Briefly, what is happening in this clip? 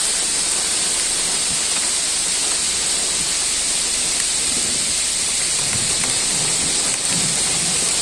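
Steady rain falling, an even hiss with a strong high-pitched edge and no breaks.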